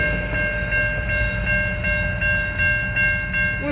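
Railroad crossing bell ringing steadily over the low rumble of an approaching diesel freight train. Just before the end, the locomotive's air horn starts blowing loudly.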